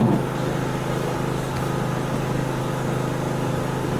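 A steady low hum, with a brief vocal sound right at the start.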